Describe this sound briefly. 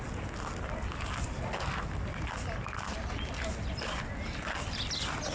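Footsteps: irregular sharp clicks under a steady outdoor hum, with people's voices in the background.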